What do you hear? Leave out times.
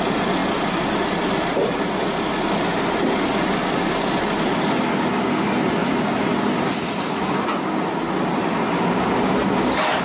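Cabin noise of a JR Shikoku KiHa 32 diesel railcar under way.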